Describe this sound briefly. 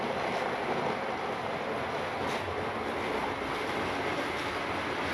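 Model electric train running round the layout track close to the microphone: a steady rattling whir of motor and wheels on the rails.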